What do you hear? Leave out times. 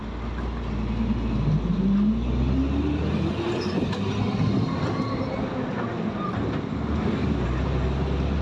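City bus engine pulling away.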